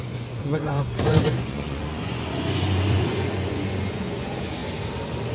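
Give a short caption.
Car running inside the cabin while it creeps forward in a queue: a steady low engine hum under road noise.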